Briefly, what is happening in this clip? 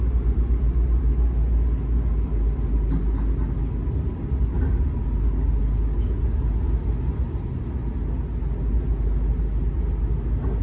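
Steady low rumble of a moving WMATA Metrorail train heard from inside the car: wheels on rails and running gear at speed.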